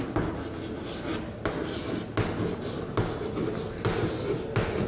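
Chalk writing on a chalkboard: scratchy strokes broken by sharp taps each time the chalk strikes the board, about once a second.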